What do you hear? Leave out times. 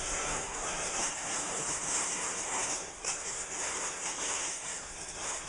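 Continuous crinkly rustling of parafoil kite fabric being handled and pulled through the rolled-up burrito roll.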